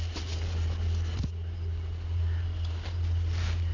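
A loud, steady low-pitched hum or rumble with faint scattered clicks over it.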